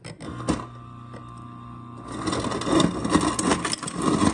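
A refrigerator's door ice dispenser set to crushed ice: its motor hums steadily, then about two seconds in, crushed ice starts clattering out.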